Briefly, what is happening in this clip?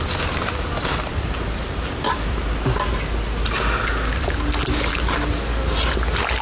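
Whole eels being turned and lifted in a wok of steaming hot water with a spatula: water sloshing and dripping back into the pan, with scattered sharp clicks and crackles throughout.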